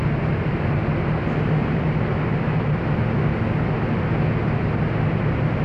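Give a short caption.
Steady drone of an offshore supply vessel's engines and machinery heard on its own deck, with a low hum under a steady rushing noise.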